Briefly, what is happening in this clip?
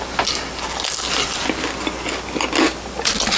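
Close-miked mouth sounds of a person biting and chewing pizza.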